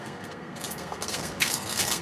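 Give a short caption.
Small plastic bags of diamond-painting drills crinkling and rustling as they are handled on the canvas's plastic cover film, in irregular crackles.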